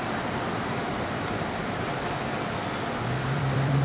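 Steady hum of city traffic heard from high up, with a low steady drone from a vehicle rising over it about three seconds in for about a second.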